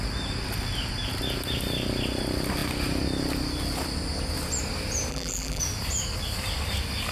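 Outdoor ambience of a steady, high insect drone, like crickets, with birds chirping repeatedly in short high calls, a cluster of them about four to six seconds in. The sound drops out for a moment just before the end.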